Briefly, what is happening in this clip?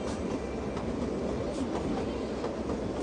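Kalka–Shimla narrow-gauge train coming out of a tunnel and passing close by.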